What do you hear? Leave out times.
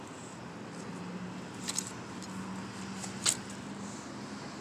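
An umbrella stroller's metal frame clicks and rattles a few times as a toddler grabs and pushes its handles, over the steady low hum of a car going by.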